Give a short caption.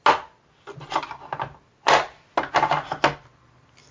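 Folding knives being handled and set down: a few sharp clicks and knocks.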